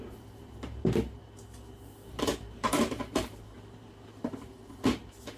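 Stainless steel mixing bowl being set onto a stand mixer's base and the mixer head with its beaters lowered into it: about five separate clunks and knocks spread over a few seconds, the mixer not yet running.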